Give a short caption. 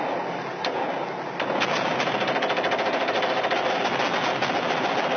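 Automatic gunfire.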